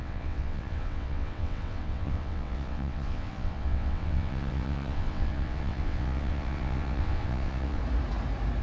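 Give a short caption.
Steady low engine and road rumble from inside the cabin of a moving car.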